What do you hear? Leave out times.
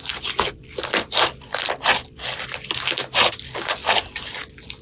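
Hands kneading, poking and stretching a thick green slime mixed with small beads, making irregular crunchy pops and crackles as air pockets burst and the beads shift.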